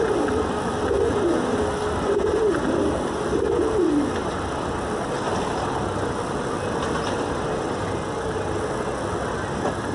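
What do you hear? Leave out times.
A dove cooing.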